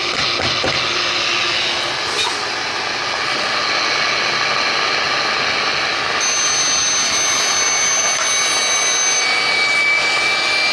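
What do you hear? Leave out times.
Electric drive motor of a 1/4-scale RC motorbike running on a bench power supply, spinning the rear wheel through the chain, with a faint whine that slowly rises in pitch. Its speed keeps climbing because, as the owner suspects, the controller board isn't controlling the motor.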